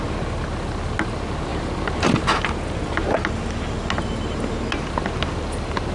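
Scattered sharp clicks and taps over a faint steady hiss, with the loudest cluster about two seconds in.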